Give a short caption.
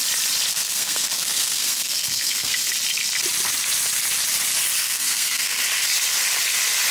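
Hilsa fish head frying in hot oil in a metal karai: a steady, loud sizzle with a few faint pops.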